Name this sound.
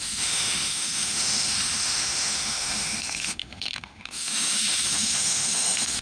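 spray can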